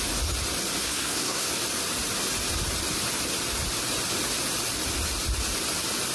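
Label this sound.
waterfall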